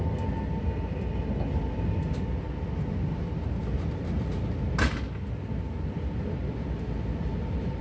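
Train running along the track: a steady rumble with a constant high whine, and one short, sharp burst of noise about four and a half seconds in.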